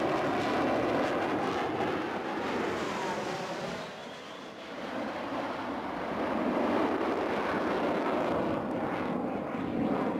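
F/A-18 Hornet jets flying past, a loud continuous jet noise with a falling whine about two seconds in. It dips around four seconds in, swells again twice, and falls away near the end.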